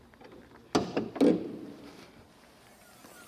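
Bonnet of a Mercedes-AMG E53 Coupe being unlatched and lifted open: two loud metallic clunks about half a second apart, the second ringing briefly.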